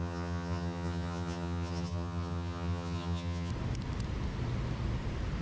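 Wind buffeting the microphone, a steady rumble and hiss, with light metallic clicks from climbing carabiners knocking against a steel via ferrata cable several times, in small clusters.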